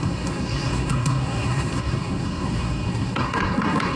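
Light clicks and taps of plastic parts being handled as the arm of a Potato Express electric peeler is adjusted down onto a potato: a few soft clicks about a second in, then a quicker run of clicks near the end.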